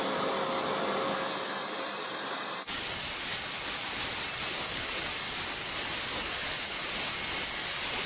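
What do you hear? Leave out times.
Circular saw with a dust extractor attached, cutting back the edge of the floor decking.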